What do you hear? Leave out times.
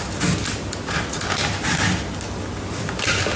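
Plastic spatula scraping and knocking inside a stainless-steel Thermomix mixing bowl as sticky, wet focaccia dough is worked out of it.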